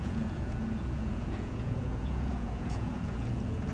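Steady outdoor background noise: a low, even rumble with a faint hum under it and no distinct events.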